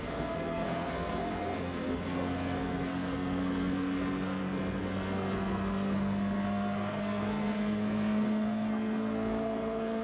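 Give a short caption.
Lotus Cortina's twin-cam four-cylinder racing engine at high revs, heard from inside the cabin, the pitch climbing slowly as it pulls.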